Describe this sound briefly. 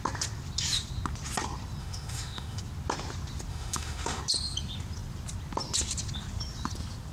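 A tennis ball being struck by racquets and bouncing on a hard court in a baseline warm-up rally.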